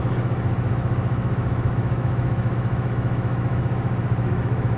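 Power-plant diesel generator engine running steadily: a loud, even, low drone with a fast firing pulse.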